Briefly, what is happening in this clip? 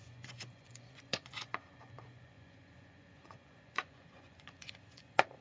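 Card stock being handled and laid down on a craft mat: a few light taps and clicks.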